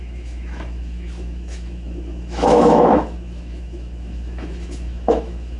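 A short scrape, under a second long, about two and a half seconds in, followed by a single light knock a couple of seconds later, over a faint steady hum.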